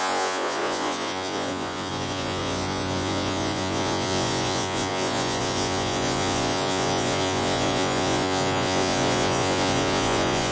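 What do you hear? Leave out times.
Small two-stroke engine running with a rattling note over a steady rushing hiss.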